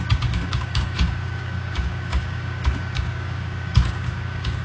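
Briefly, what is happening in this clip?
Computer keyboard typing: quick, irregular runs of keystrokes with short pauses between words.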